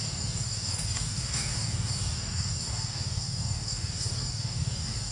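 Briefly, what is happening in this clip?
Insects droning steadily in the forest: an even high-pitched buzz with a thin whine above it, over a low rumble.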